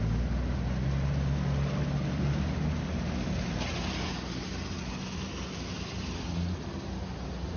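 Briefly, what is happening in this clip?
Side-by-side UTV engines running and revving as they drive through a flooded mud trail, the pitch rising and falling with the throttle.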